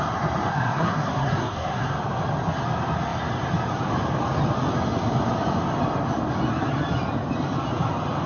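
Steam locomotive running along the line, a steady rumble of train and wheels on the rails with no distinct chuffs.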